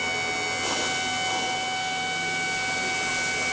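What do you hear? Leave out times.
Pallet stacker's electric hydraulic pump motor running under load, a steady high whine.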